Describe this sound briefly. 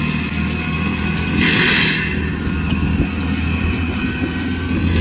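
Cat 299D3 XE compact track loader's diesel engine running steadily under load while its brush-mulcher head works.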